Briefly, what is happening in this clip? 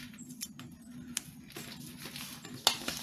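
Small desk handling noises of washi tape and planner paper.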